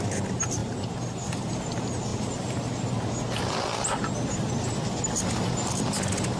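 Ruby-throated hummingbirds crowding feeders, giving scattered short, high-pitched chips and squeaks over a steady hiss, with a louder rustling burst about three and a half seconds in.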